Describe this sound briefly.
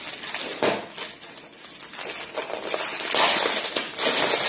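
Packaging rustling and crinkling as a small item is unwrapped by hand.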